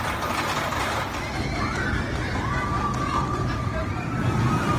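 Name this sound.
roller coaster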